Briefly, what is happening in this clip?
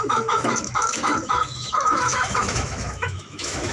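Domestic pigeons cooing and calling in three long stretches of rapid, pulsing calls, with quieter gaps between them.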